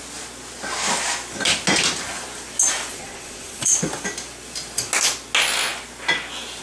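Irregular clanks and rattles of a metal baby safety gate being grabbed and shaken by a baby, some knocks leaving a brief metallic ring.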